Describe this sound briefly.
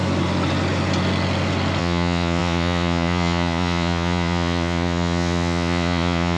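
An older open-station tractor's engine running steadily as it pulls a wheel rake through hay.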